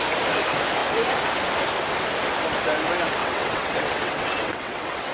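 Steady rush of splashing water as a paddle boat's wheel churns the river.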